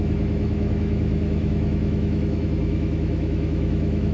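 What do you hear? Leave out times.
GMC van's throttle-body-injected engine idling steadily at its cold fast idle, heard from inside the cab.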